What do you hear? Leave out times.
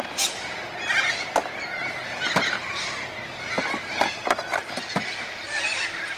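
A flock of corellas calling, many calls overlapping without a break.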